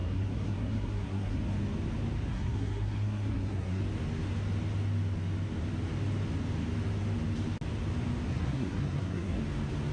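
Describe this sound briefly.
Side-by-side UTV engine running steadily at low speed, a low drone.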